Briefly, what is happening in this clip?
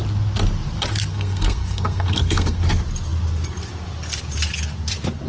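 Keys jangling on a ring with repeated metallic clicks as a key is fitted and turned in a brass doorknob lock.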